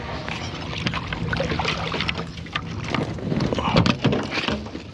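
Water splashing, with several knocks, as a catfish is scooped up in a landing net and lifted over the side of a boat.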